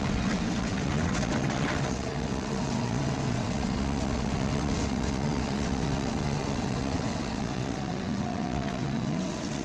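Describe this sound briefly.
Inside the cabin of a 2010 MAN Lion's Classic city bus on the move: its CNG engine and driveline run with the noisy differential whine.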